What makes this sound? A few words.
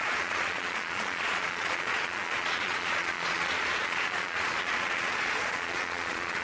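applause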